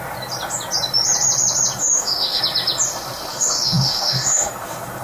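A small songbird singing: several phrases of quick, high trills, one after another, over a steady low hum, with a brief low thump about three and a half seconds in.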